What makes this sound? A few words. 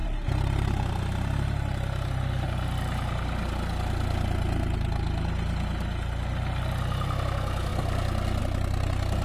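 tractor engine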